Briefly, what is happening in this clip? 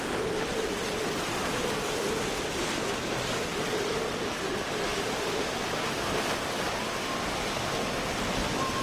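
Center-console boats' outboard engines running at speed, a droning engine note rising and fading as a boat passes, mixed with a steady hiss of spray, surf and wind on the microphone.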